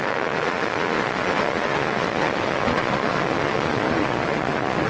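Waterfall cascading down a rock face: a steady rush of falling water that slowly grows fainter.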